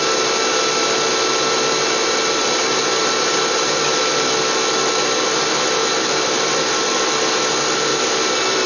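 9x20 benchtop CNC lathe spindle turning at 700 rpm while a carbide insert takes a .020" deep cut at 3 inches per minute feed. Steady machining noise with a constant whine from the drive.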